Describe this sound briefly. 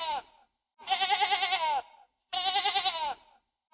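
Sheep bleating.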